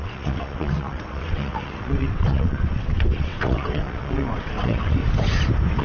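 Wind buffeting the microphone on a small boat: a steady low rumble, with a few sharp knocks in the middle, the loudest a little past three seconds in, and brief muffled voices.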